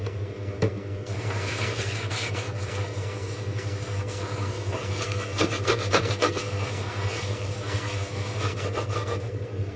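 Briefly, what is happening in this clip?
Kitchen sink being scrubbed with a sponge, irregular rubbing and scraping strokes over the basin and drain.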